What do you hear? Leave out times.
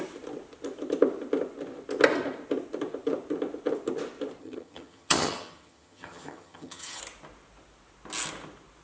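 Hand ratchet clicking as it drives the fender screws into their speed nuts.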